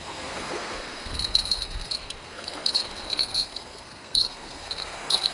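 Small waves lapping steadily on a sandy shore. From about a second in, a run of short, crisp, irregular scratching sounds.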